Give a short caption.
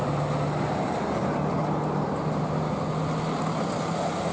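City street traffic with trucks driving past, their diesel engines running.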